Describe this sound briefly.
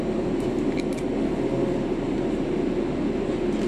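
Steady low running and road noise heard inside a city bus travelling between stops.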